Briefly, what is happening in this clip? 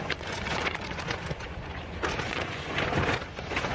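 Steady rattling noise of a loaded shopping cart being pushed.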